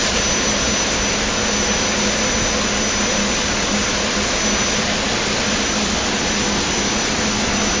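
SEPTA Silverliner electric multiple-unit commuter train running steadily, an even rushing drone with a constant low hum underneath.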